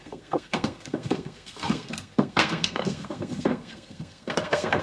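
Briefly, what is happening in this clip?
Hurried clattering and knocking of small hard objects being handled and moved about in a small room, with many sharp clicks coming in busy clusters.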